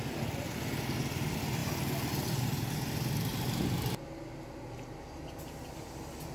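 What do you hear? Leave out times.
Heavy road traffic, buses and trucks, passing on an expressway exit road with diesel engines running.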